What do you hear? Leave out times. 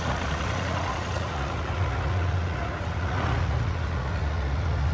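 Universal 445-DT tractor's diesel engine running steadily with a low note as the tractor is driven about.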